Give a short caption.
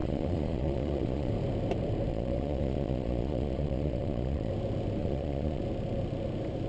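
Cessna 172's piston engine and propeller droning inside the cockpit, with airflow noise, during the landing approach and touchdown.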